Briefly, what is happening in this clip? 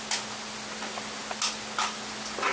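Irregular clicks and knocks of parts and wires being handled as a component is slowly lowered into a 3D printer's steel frame column.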